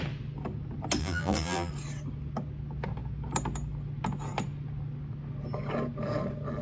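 Uncoated 316 stainless steel lifeline wire being fed through a boat stanchion, with irregular metallic clicks and scrapes as it is handled against the fittings. A steady low hum runs underneath.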